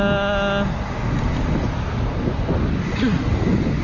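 Wind rushing over the microphone of a camera mounted on a moving bicycle: a steady low rumble mixed with street traffic noise.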